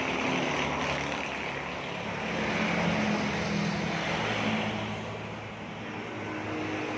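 Motor-vehicle traffic passing by: a continuous engine hum and road noise that swells about half a second in and again for a couple of seconds mid-way, then eases off.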